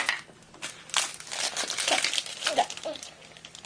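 Shiny pink foil toy wrappers being crinkled and pulled open by hand, in irregular bursts of crackling.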